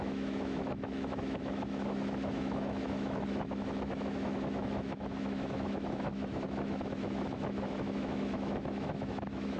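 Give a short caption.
Motorcycle engine accelerating through several upshifts, its pitch climbing and dropping back at each gear change. After a brief cut it runs at a steady cruising speed, with wind rushing over the microphone.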